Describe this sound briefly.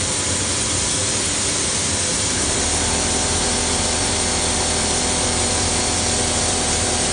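Compressed-air spray gun hissing steadily as it sprays glaze onto a ceramic vase.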